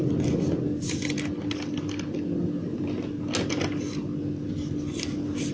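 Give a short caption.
Scattered light clicks and taps, irregular and in small clusters.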